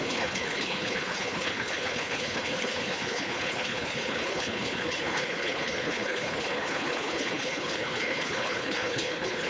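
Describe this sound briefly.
Freight train's locomotive horn sounding for a grade crossing.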